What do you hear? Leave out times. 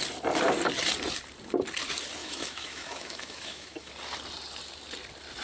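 Aronia bushes rustling and crackling in irregular bursts as berry clusters are picked by hand, with a few sharp clicks among the leaves and stems.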